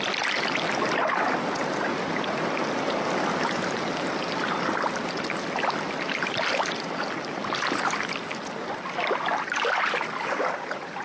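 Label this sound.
water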